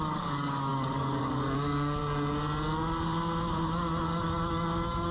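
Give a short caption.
Two-stroke kart engine with a power valve, heard onboard, running hard.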